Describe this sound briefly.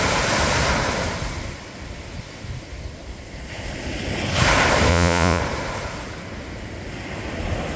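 Small Mediterranean waves breaking and washing up a sandy beach.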